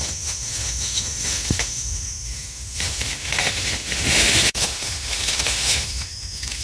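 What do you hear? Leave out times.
Dry grass and leaf litter rustling and crackling as hands part the grass and a small knife cuts a bolete mushroom from the ground.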